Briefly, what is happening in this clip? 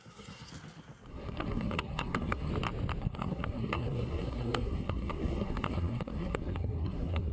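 Wind rushing over the microphone of a camera riding on a moving bicycle, heavy and steady at riding speed.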